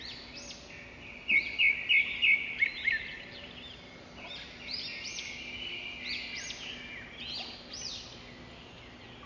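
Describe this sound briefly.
Birdsong.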